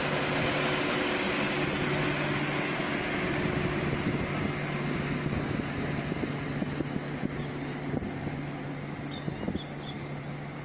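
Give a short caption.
Wind noise on the microphone.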